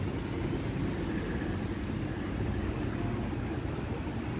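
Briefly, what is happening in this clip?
Steady rumble of nearby city road traffic, with buses and other heavy vehicles, growing slowly louder.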